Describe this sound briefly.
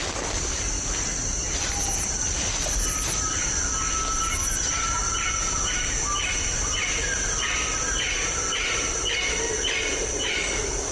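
Tropical forest field recording: a steady high insect buzz.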